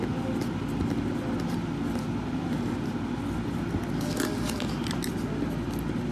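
Pen scratching on paper in short writing strokes, with a few sharper ticks about four to five seconds in, over a faint steady hum.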